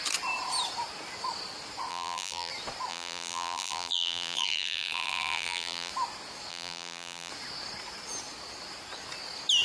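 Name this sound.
bird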